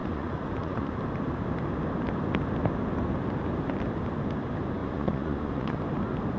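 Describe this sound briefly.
Steady wind and surf noise, with wind buffeting the microphone and scattered faint ticks through it.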